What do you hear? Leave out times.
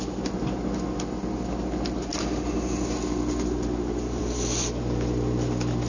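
Handling noise from a phone being carried while walking: soft rubbing and a few sharp clicks over a steady low hum.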